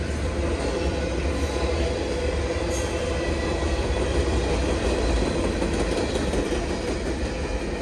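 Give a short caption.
Covered hopper cars and tank cars of a mixed freight train rolling past: a steady rumble of steel wheels on rail, with faint wheel squeal and occasional clicks.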